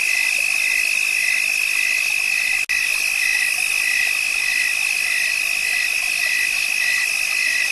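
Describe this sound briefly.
Night chorus of calling insects: a steady high-pitched trill.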